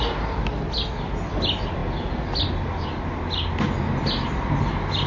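A small bird chirping repeatedly, a short high falling note about once a second, seven times, over a steady background hiss.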